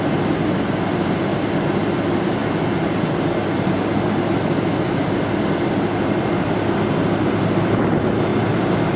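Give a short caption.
Boeing 777-200ER jet engines heard from inside the cabin: a steady rumble.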